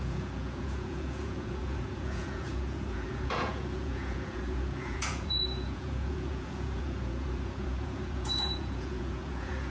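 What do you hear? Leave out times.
Kitchen clatter: steel utensils and cupboard things knocking and clinking now and then.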